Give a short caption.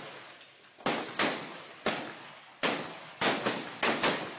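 Recorded gunshots from a shooting range, played by a rifle-training app as background distraction.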